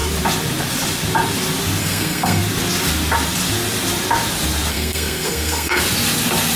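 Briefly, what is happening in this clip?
Sliced onions and green chillies frying in a little oil in a stainless steel pan: a light sizzle with the occasional knock of a wooden spoon stirring them against the pan.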